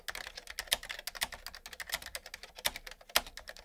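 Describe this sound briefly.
Typing on a vintage Cherry KFN3 keyboard with Cherry's solid-state capacitive foam-and-foil switches.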